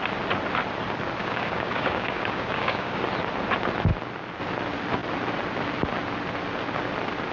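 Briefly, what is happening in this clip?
Surface noise of an early-1930s optical film soundtrack: a steady hiss and crackle with a faint low hum under it, and four sharp pops spread through it.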